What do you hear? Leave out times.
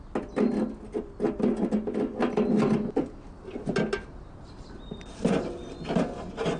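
Irregular bursts of clattering and knocking from objects being handled, some with a brief ringing tone, with short quiet gaps between them. A few bird chirps come through in the gaps.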